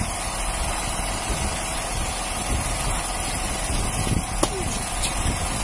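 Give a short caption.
Fishing boat's engine running steadily, with wind noise on the microphone.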